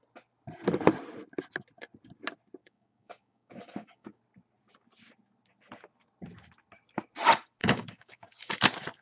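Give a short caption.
A cardboard trading-card box being opened by hand and the cards inside pulled out: scraping, tearing and rustling of cardboard and card stock in irregular bursts, with small clicks and knocks.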